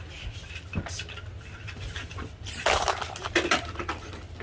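A brief clatter of hard knocks and clicks about three seconds in, with one more knock near the end.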